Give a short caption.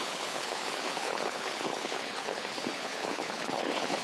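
Heavy tropical rain falling steadily, drops pattering on an umbrella overhead.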